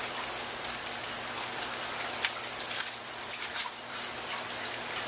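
Light crackling and rustling of a dryer-sheet sachet and jute twine being handled as the twine is tied around its gathered neck, over a steady hiss and a faint low hum.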